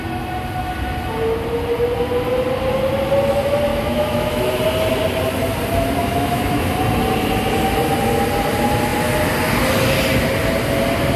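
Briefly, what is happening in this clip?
JR West 681-series and 683-series electric express train pulling away.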